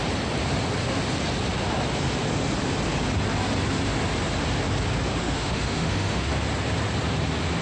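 Heavy rain pouring onto wet pavement, a steady hiss. A vehicle drives past on the wet road partway through.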